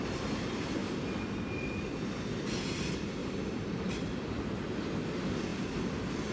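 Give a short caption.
Freight cars of a long mixed freight train rolling past: a steady rumble of steel wheels on the rails, with scattered clicks and clanks over the rail joints.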